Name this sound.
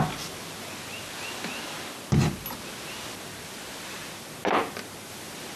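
handling knocks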